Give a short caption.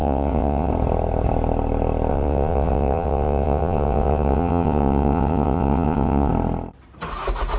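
Ford Focus RS Mk3's 2.3-litre turbocharged four-cylinder idling steadily through a Mountune V3 cat-back exhaust, measuring about 73 dB on a sound meter behind the tailpipes.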